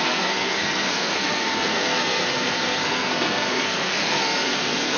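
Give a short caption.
Woodworking factory machinery running steadily: an even rushing noise with a thin constant whine through it.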